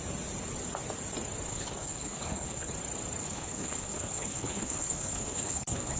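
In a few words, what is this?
insects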